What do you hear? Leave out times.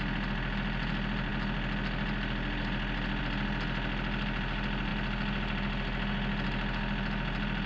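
Engine of a small farm utility vehicle running steadily as it drives, with an even low hum.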